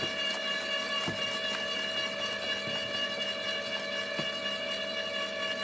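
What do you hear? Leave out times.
Makita UD2500 electric garden shredder, a slow-turning roller type, running with a steady gear whine as thin branches are drawn in and crushed. Short cracks and snaps of the wood come at irregular moments.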